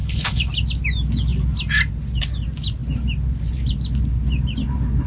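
Local free-range chickens and their half-grown chicks calling as they forage, with many short high-pitched peeps scattered throughout, over a steady low rumble.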